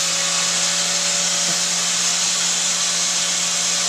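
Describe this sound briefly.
Steady machine hum with an even hiss, unchanging throughout, like a motor running nearby.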